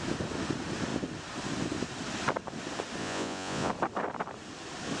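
Wind buffeting the microphone in a steady rumble over the wash of low surf breaking on the beach, with a few short clicks about halfway through.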